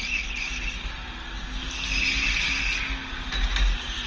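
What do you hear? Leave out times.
Go-kart heard from onboard while being driven hard: a steady low rumble from the kart and its motor.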